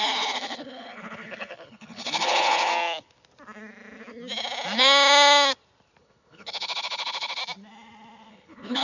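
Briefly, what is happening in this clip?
Zwartbles lambs bleating, many calls overlapping one after another, some long with a wavering pitch.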